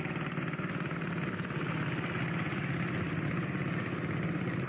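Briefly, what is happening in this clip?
Vintage motorcycle engines running as several bikes ride along the road, steady throughout.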